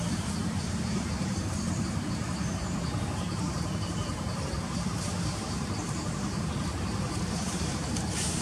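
Steady low rumble like a running engine, holding an even level with no break, with a few faint high clicks in the second half.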